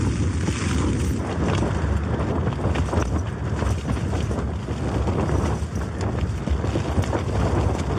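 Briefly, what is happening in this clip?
Gale-force wind buffeting a Hilleberg tent, heard from inside: a continuous rushing roar with the fabric repeatedly flapping and snapping in the gusts.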